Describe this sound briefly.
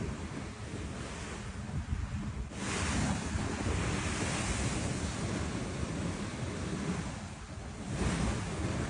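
Churning wake and breaking waves rushing past a moving ship's hull, with heavy wind buffeting the microphone.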